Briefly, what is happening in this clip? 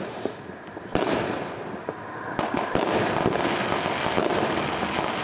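Fireworks going off.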